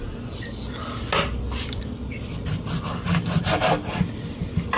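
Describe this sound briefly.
A chef's knife scraping and rubbing on a wooden cutting board.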